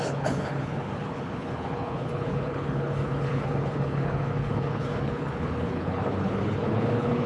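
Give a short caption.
A Honda's engine idling steadily, with a low hum and a mid-pitched tone.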